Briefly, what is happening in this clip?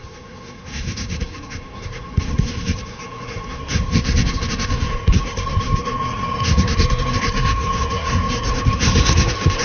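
Pencils scratching on paper, a dense run of small scratches growing steadily louder.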